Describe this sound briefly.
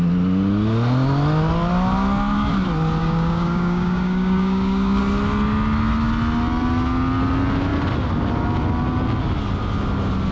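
Yamaha FZ-09's inline three-cylinder engine through a full Akrapovič exhaust, heard from the rider's seat on the move.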